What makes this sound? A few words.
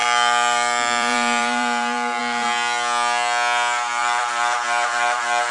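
hair clippers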